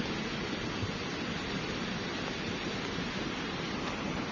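Lahar, a swift flood of grey volcanic mud, sand and rock, rushing down a river channel with a steady, even noise.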